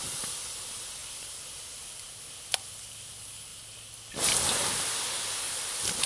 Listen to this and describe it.
Soundscapes > Other
Extinguishing fire at night camping, NSW, Australia
Extinguishing, fire, insects, night, camping